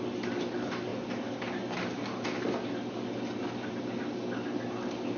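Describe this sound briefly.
Ragdoll kittens scuffling on a tile floor.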